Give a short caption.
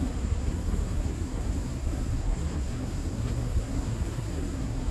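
Steady low rushing rumble of water pouring through a dam spillway, with a steady high insect drone above it.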